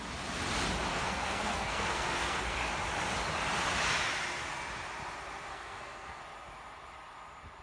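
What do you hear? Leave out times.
Passenger train passing through the station at speed.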